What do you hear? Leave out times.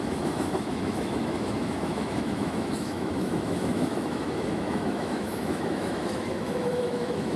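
Florida East Coast freight train's cars rolling past: a steady noise of steel wheels running on the rails.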